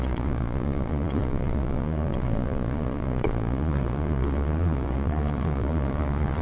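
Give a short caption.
Steady city street traffic noise from passing cars, a constant low rumble.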